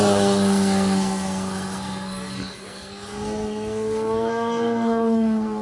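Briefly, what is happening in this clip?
Electric motor and propeller of a large RC aerobatic plane running in flight.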